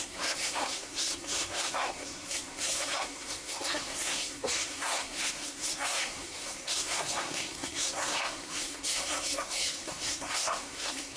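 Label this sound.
pen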